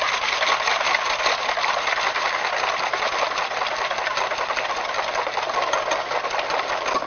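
Wire balloon whisk beating heavy whipping cream by hand in a stainless steel bowl: a rapid, steady clatter of the wires ticking against the metal bowl. The cream is being whipped toward not-quite-stiff peaks.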